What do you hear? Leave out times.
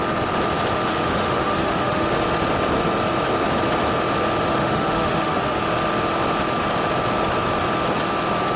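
Motorcycle riding at highway speed: heavy wind rush over the microphone mixed with the engine's note.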